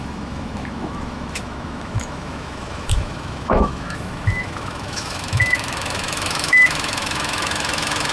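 A car door shuts about three and a half seconds in, then three short high beeps about a second apart. Under them the Perodua Ativa's 1.0-litre three-cylinder turbo petrol engine is idling, growing louder toward the end.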